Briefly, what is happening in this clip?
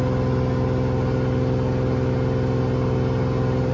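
Front-loading washing machine spinning at maximum speed: a steady motor hum and whine over the drum's rumble.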